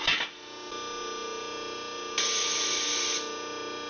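Sheet steel scraping briefly twice as it is handled at a Scotchman metal brake, over a steady machine hum. About two and a half seconds in, a hiss rises and lasts about a second.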